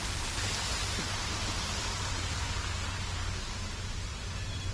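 Steady outdoor noise: an even rushing hiss over a low rumble, with no distinct events.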